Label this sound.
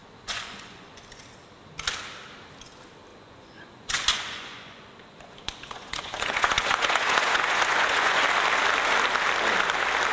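applause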